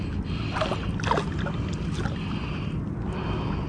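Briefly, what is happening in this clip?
A hooked fish thrashing and splashing at the water's surface.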